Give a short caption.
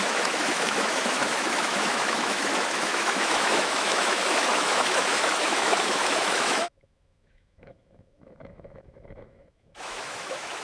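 Shallow rocky stream running loudly.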